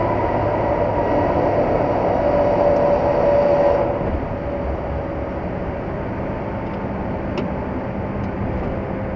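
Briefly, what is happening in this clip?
Steady road and engine noise of a vehicle travelling at speed, heard from inside, with faint drifting tones.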